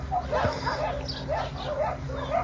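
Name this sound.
dogs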